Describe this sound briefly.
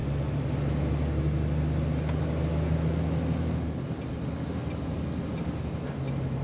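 MAN truck's diesel engine heard from inside the cab while driving.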